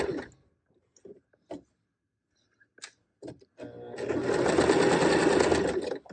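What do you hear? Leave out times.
Electric sewing machine stitching in four runs.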